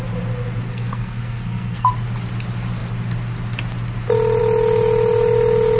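Packet8 Tango videophone playing the ringback tone of an outgoing call: one steady ring about two seconds long, starting a little past four seconds in, over a constant low hum. Two brief faint beeps come about one and two seconds in.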